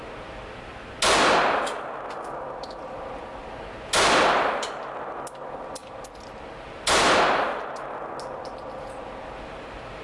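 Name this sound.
pistol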